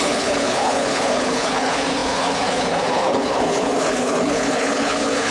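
NASCAR Cup stock cars' V8 engines running at racing speed on the road course. Their engine notes glide in pitch over a dense, steady wall of noise.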